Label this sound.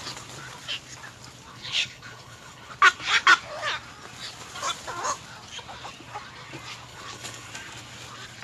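heron chick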